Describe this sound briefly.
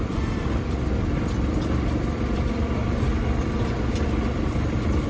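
Vehicle engine running steadily, heard from inside the cab while driving, with a few faint rattles.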